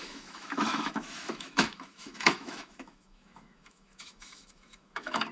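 Plastic handling noises and a few sharp clicks as an ink cartridge is fitted into the cartridge carriage of a Canon Pixma TR4520 inkjet printer. The handling comes in two spells, with the sharpest clicks about two and two and a half seconds in.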